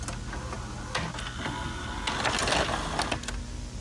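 A series of sharp clicks and knocks, several in quick succession and the loudest about two and a half seconds in, over a low steady hum.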